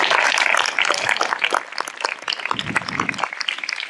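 Audience applauding, the clapping thickest in the first second, then thinning out and dying away.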